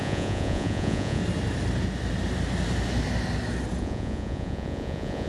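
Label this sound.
diesel train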